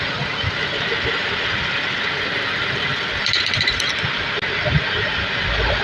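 Metal lathe running steadily with a green PPR plastic fitting spinning in its chuck. A short burst of rattling clicks comes about three seconds in.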